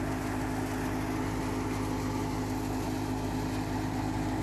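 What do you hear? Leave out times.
Massey Ferguson 375 tractor's diesel engine running steadily under load, driving a wheat thresher whose drum and fans add a steady whirring rush.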